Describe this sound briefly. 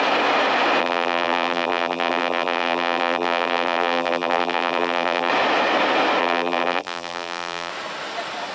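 A freight train rolling past: a steady rumble and hiss of wheels and wagons.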